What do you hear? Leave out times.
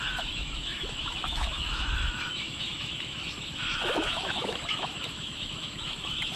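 Waterside wildlife ambience: a steady high insect chirring, with croaking calls now and then.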